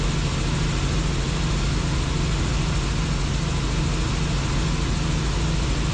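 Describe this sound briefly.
Helicopter running steadily in flight: a loud, even engine and rotor noise with a deep, constant hum underneath.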